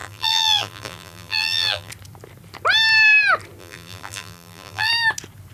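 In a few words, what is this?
kitten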